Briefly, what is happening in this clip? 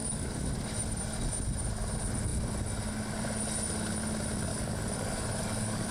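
Puma-type twin-turbine military helicopter hovering low, its rotor and engines running steadily, with a constant high turbine whine over the rotor noise.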